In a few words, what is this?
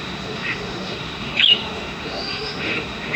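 bulbul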